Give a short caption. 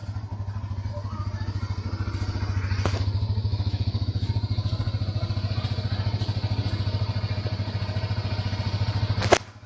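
Honda CBR150R's fuel-injected single-cylinder engine idling steadily.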